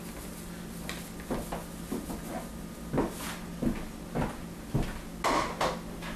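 Light knocks and clatters of plastic bowls and containers being handled and set down on a kitchen counter: a string of small, scattered taps, with one sharper knock a little past halfway.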